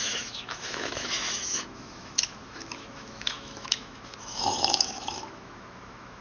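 Close-miked eating sounds from a mouthful of cold matcha soba noodles: a slurp, then chewing with a few sharp mouth clicks, and another slurp about four and a half seconds in.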